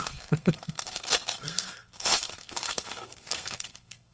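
Foil wrapper of a Magic: The Gathering booster pack being torn open and crinkled by hand, in several irregular rustling bursts that die down near the end.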